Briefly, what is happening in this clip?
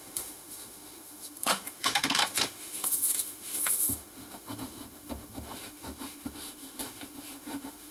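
Sheets of white cardstock being handled and folded by hand: paper rustling and hands rubbing along the pleated creases, with several sharper, louder rustles scattered through.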